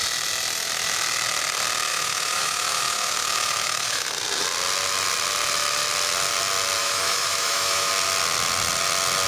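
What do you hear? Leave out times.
Corded electric drill boring a hole into a concrete wall, running continuously with a steady motor whine.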